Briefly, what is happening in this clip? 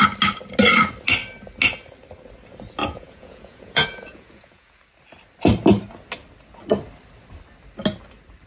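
Metal utensils clinking, knocking and scraping against pots and dishes in scattered, irregular strikes.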